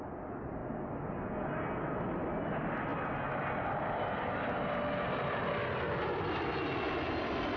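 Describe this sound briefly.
Boeing 777 on final approach.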